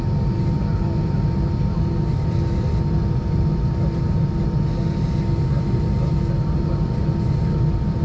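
Cabin noise inside an Airbus A320 on the ground, engines running at idle: a steady low rumble and hum with a thin steady tone above it. A quieter tone pulses on and off about twice a second.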